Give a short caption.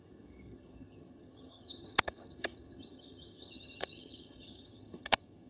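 Small birds chirping in quick high twitters, over a faint steady hum, with a few sharp clicks.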